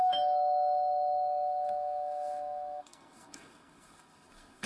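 Two-note ding-dong doorbell chime: a higher note, then a lower one about a third of a second later, both ringing on and fading for about three seconds before cutting off abruptly. A short click or knock comes near the end.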